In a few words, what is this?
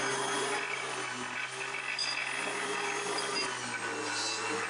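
power tool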